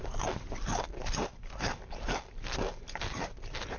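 Ridged potato chips (Ruffles Flamin' Hot BBQ) being chewed close to the mouth: a rapid, irregular series of crisp crunches.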